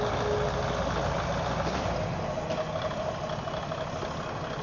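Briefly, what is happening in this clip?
Shimabara Railway KiHa 22 diesel railcar running slowly past with a steady low engine drone and scattered clicks.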